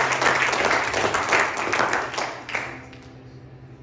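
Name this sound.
applause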